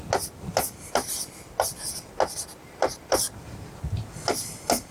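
A stylus tip tapping and clicking on the glass of an interactive touchscreen whiteboard as words are handwritten: about ten sharp ticks, uneven, roughly two a second, with a short pause partway through.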